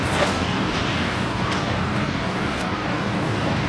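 Steady hum of city street traffic, cars driving by.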